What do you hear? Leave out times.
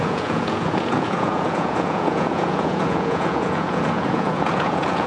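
The Dubai Fountain's water jets spraying and falling back onto the lake: a steady, even, rain-like hiss.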